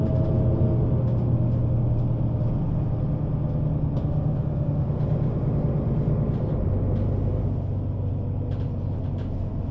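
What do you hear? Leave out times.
Mercedes-Benz O 530 Citaro city bus engine running while the bus is driven. Its note shifts down and back up a few times, with a few short clicks and rattles.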